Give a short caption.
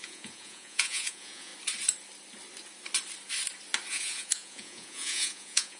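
A kitchen knife cutting slices off a raw apple held in the hand: irregular, sharp, crisp clicks, sometimes in quick runs and sometimes spaced out, with a couple of short pauses.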